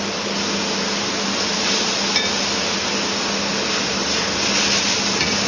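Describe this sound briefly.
Chicken and green vegetables sizzling steadily in a frying pan of hot coconut oil, stirred with a wooden spatula, over a constant low hum.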